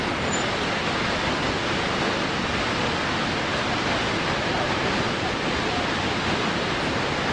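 Niagara Falls: a huge volume of water pouring over the crest and crashing into the basin below, a loud, steady, unbroken rush with deep rumble and hiss together.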